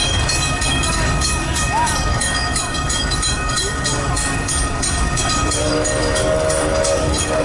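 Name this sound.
crossing bell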